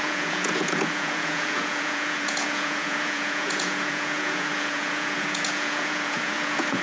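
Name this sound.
mouse click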